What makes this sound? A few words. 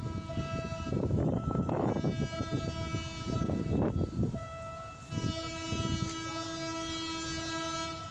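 train horn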